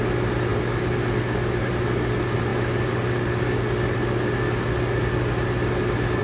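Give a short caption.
Steady, unchanging hum of an aquarium pump running.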